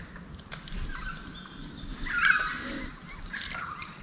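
A bird calling faintly a couple of times, with a few light clicks and knocks.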